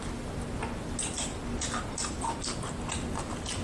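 Fried chicken wing being bitten and chewed close to the microphone: a string of short crisp crackles and clicks, a few each second.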